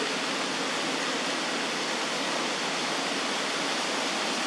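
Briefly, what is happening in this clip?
A steady, even hiss of background noise with no distinct calls or knocks.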